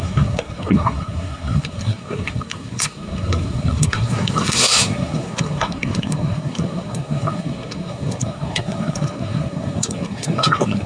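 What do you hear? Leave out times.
Water sloshing and lapping.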